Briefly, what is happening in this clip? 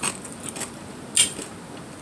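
Close-up eating sounds: chewing of raw shredded-carrot salad and pepper, with metal forks clicking and scraping on a plate in scattered sharp clicks.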